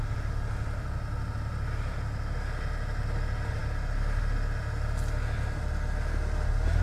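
Lifted Jeep Cherokee's engine running low and steady as the truck crawls slowly through snow off-road.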